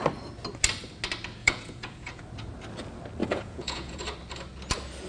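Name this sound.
hand tools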